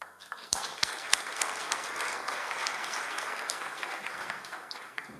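Audience applauding: clapping starts about half a second in, holds steady, and dies away near the end.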